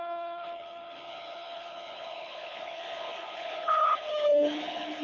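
A man's drawn-out goal cry, a single "Gol" held on one steady pitch for several seconds, growing fainter and breaking off about four and a half seconds in.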